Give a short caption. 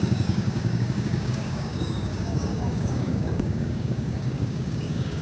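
A motorcycle engine running close by while riding along the street, with a fast, even low pulsing over the hum of surrounding traffic.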